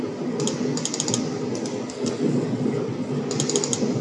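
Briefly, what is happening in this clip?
Computer keyboard keys pressed in several short bursts of a few clicks each, over a steady low hum.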